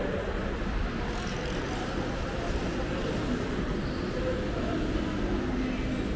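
Steady outdoor city background noise: a continuous low rumble with faint voices underneath.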